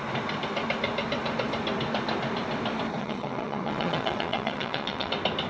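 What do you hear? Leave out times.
Hydraulic breaker on a Cat 320 excavator hammering in rapid, even blows over the excavator's running diesel engine.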